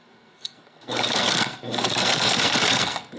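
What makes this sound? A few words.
sewing machine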